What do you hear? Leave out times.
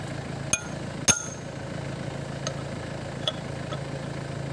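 Metal-on-metal strikes on a punch held against a truck's front wheel hub, driven to loosen the spindle hardware for a bearing change. About fifteen sharp clinks at uneven intervals, often in quick pairs, each with a brief high ring, over a steady low hum.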